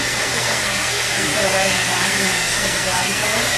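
Hair dryer running steadily in the salon, mixed with indistinct voices of people talking, and a brief knock right at the start.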